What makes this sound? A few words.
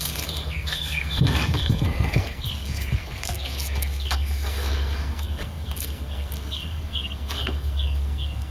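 bird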